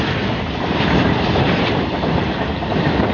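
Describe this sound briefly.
Freight train of BCNA covered wagons behind a WAG9 electric locomotive passing close by: a steady, loud rumble of steel wheels on rail, with a continual clickety-clack of wheels over the rail joints.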